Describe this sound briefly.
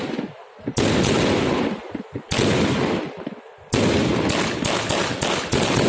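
Aerial fireworks bursting overhead.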